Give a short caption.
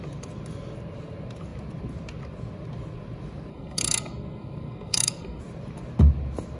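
Ratchet on an oil filter socket clicking as a motorcycle's oil filter is worked loose.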